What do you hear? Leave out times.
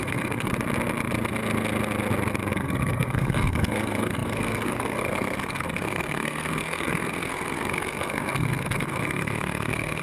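Ducati 1098S V-twin engine running at a steady road cruise, with wind rushing over the microphone.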